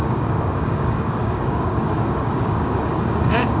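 Steady low rumble of car cabin noise, heard from inside the car.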